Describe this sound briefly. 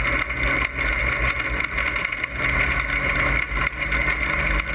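Dirt-track race car's engine running hard at racing speed, heard from inside the cockpit as a loud, steady drone with road and wind noise.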